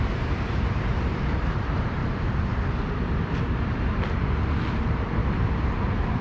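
Steady low rumble of outdoor city noise, with a few faint clicks about three to four and a half seconds in.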